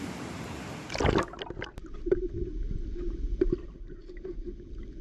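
River water: a steady rush of water, then after a sudden change about one and a half seconds in, closer gurgling and splashing with scattered knocks.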